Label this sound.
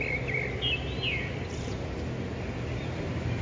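street ambience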